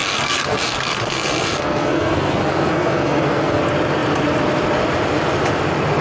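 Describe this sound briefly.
A boat's motor runs steadily under rushing water and wind noise.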